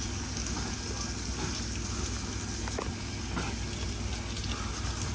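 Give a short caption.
Steady low rumble of fire apparatus diesel engines running.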